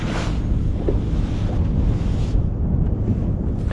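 Wind buffeting the microphone on an open boat over choppy water: a steady low rumble under a hiss that eases after about two and a half seconds.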